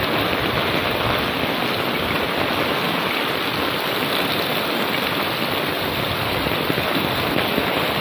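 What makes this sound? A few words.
rain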